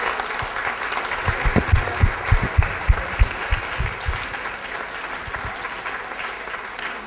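Audience applauding in a hall. Between about one and a half and four and a half seconds in, a quick run of low thumps, roughly three a second, stands out close by. The applause thins out toward the end.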